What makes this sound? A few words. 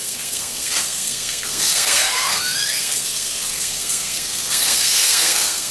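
hiss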